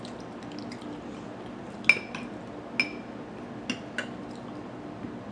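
Metal spoon clinking against a small glass bowl while stirring and scooping dipping sauce: a handful of sharp, short ringing clinks, the loudest about two seconds in, with soft liquid sounds between.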